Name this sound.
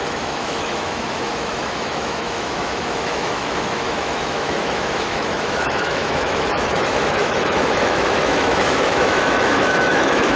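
subway train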